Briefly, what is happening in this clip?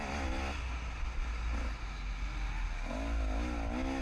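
KTM 300 two-stroke dirt bike engine revving up and down over and over as the throttle is opened and closed while riding.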